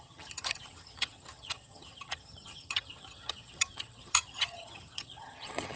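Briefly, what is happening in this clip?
Eating sounds: a metal spoon clicking and scraping against a small bowl, with wet mouth sounds of chewing, as a run of sharp separate clicks.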